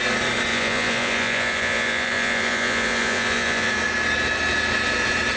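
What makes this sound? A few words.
rotary buffer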